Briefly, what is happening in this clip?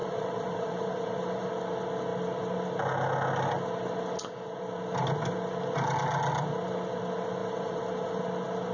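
Intertec Superbrain computer's steady running hum.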